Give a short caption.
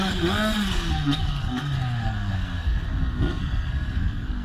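Dirt bike engine running under way, its pitch rising and falling with throttle and gear changes, over a steady rumble of wind on the microphone.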